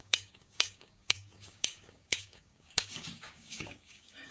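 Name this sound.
can tab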